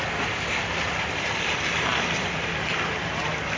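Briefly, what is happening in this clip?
A boat's engine running steadily, a low drone under a rush of water and wind.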